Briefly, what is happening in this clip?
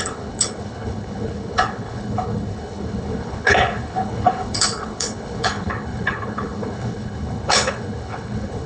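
Sparse light clicks and taps of metal engine parts being handled during teardown of a Honda GX160 engine.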